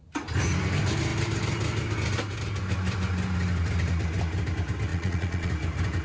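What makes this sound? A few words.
snowmobile engine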